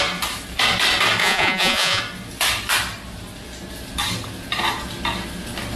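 Metal blades chopping kottu roti on a steel griddle plate: a fast run of clanging strikes, about five a second, that breaks off about two seconds in, followed by two more clangs and a few lighter taps.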